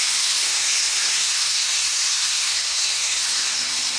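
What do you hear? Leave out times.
KATO N-gauge model train running past on its track.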